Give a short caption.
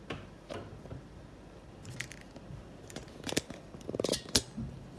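A cloth wiping window glass from the other side of the pane, heard as scattered faint taps and rubs.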